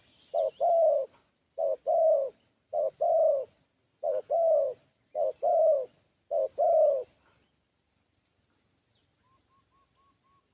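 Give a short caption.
Spotted dove cooing.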